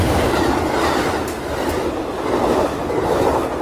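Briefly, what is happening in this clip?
Amtrak passenger train with double-deck Superliner cars passing close by without stopping.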